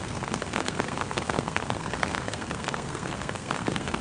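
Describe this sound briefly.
Steady rain falling, a dense patter of many small drops.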